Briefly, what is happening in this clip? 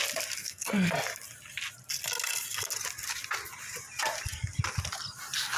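Irregular knocks, scrapes and clinks of PVC pipe pieces, plastic fittings and a small tin being picked up and set down on a gritty floor.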